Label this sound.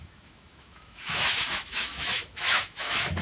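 paintbrush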